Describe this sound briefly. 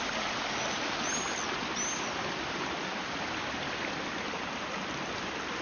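Shallow river rapids: water rushing and splashing steadily over rocks.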